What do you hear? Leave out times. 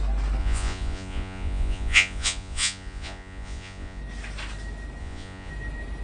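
Steady low hum of a standing Talent 3 electric multiple unit, heard from the driver's cab.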